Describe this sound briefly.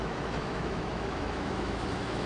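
Distant jet engines of the Frecce Tricolori's Aermacchi MB-339 formation: a steady roar with a low whine that slowly falls in pitch as the aircraft pass.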